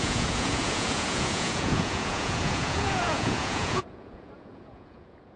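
Waterfall pouring close to the microphone, a loud steady rush of water with a person's voice faint beneath it. It cuts off suddenly about three and a half seconds in, leaving only a faint fading sound.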